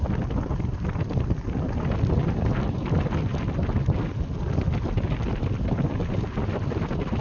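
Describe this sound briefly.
Steady wind rush buffeting the phone's microphone from the open window of a moving car, with the car's road noise beneath it.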